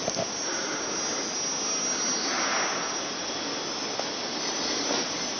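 Steady high-pitched hiss of background noise, with no distinct event in it.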